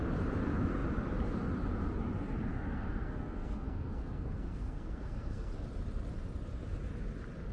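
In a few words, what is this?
traffic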